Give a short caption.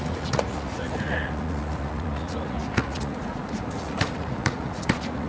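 A basketball bouncing on an outdoor hard court.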